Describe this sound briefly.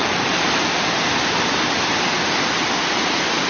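Surf breaking on a rocky shore.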